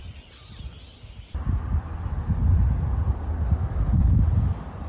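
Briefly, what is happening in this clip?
Wind buffeting the microphone: an uneven, gusty low rumble.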